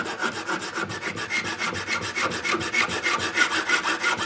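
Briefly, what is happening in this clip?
Flat steel hand file rasping across the steel frame of a C-clamp, filing down its rusty, gouged edge.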